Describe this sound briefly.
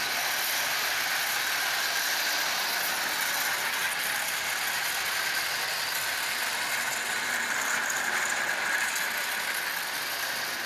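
Marx tinplate toy electric train, a small steam locomotive and its floodlit tender, running steadily along three-rail tinplate track: the geared motor whirring and the wheels rattling on the metal rails.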